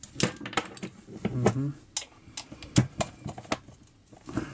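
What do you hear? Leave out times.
Irregular metallic clicks and taps of a socket wrench, extension and ratchet working the muffler bolts of a chainsaw, with tools and small parts knocking on a concrete floor.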